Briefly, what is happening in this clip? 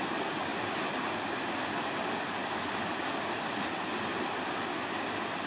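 Stream water rushing steadily over rocks in a small cascade, its tone shifting abruptly a few times.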